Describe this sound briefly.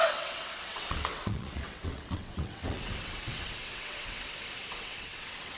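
Bare feet running and landing on a wooden studio floor.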